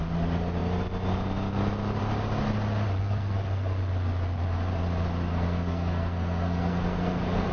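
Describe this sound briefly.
Triumph Rocket 3 R's 2,458 cc three-cylinder engine running under way, heard from onboard, with wind rush over the microphone.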